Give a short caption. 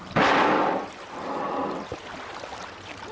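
Minke whales blowing at the surface.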